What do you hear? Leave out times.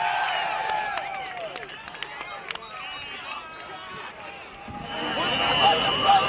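A crowd of many voices shouting together in short rhythmic bursts, a gang-vocal chant or sing-along with no instruments heard.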